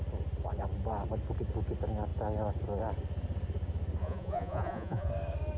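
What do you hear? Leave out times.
Small motorcycle engine running steadily at low road speed.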